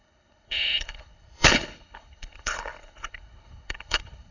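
Shot timer beep, then a single loud shot from an AR-style rifle. It is followed by scattered clicks and knocks as the empty magazine is dropped and a fresh one loaded, with two sharper clacks near the end.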